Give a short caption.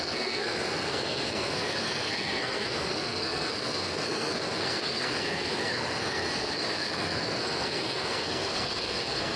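Tropical montane rainforest ambience: a steady high-pitched cicada drone with several different birds calling over it.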